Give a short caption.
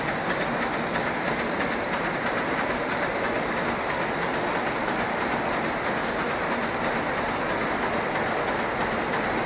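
Towel rapier looms running: a steady, dense, fast mechanical clatter with a faint steady hum underneath.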